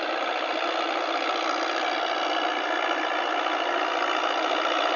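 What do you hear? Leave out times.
Massey Ferguson tractor engine running steadily while it drives a rotary tiller through a wet paddy field.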